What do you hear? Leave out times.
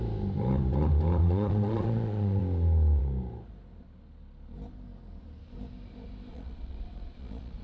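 Volkswagen Golf Mk7 with a tuned exhaust fitted with a vacuum-operated valve, revved hard from idle in two long bursts, its pitch climbing and falling and settling back to idle between them.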